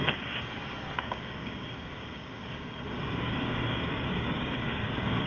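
Steady hiss and low hum of an open webinar audio line, with a couple of faint clicks in the first second or so.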